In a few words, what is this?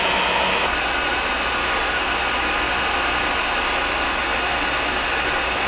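heat gun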